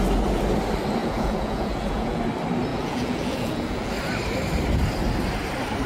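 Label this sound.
traffic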